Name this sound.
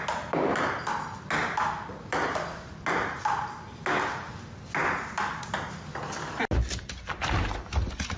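ping-pong ball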